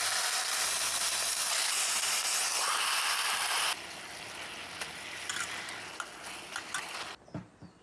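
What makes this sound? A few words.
frying food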